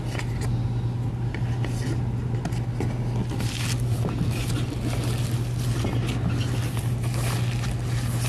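Light handling noise from a cardboard box being turned over in the hands: scattered soft taps and brief rustles, over a steady low hum.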